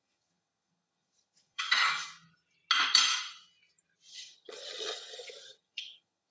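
Kitchen handling noise: a metal fork and aluminium foil scraping and rustling inside an aluminium pressure cooker. It comes in a few short bursts, about two, three and five seconds in.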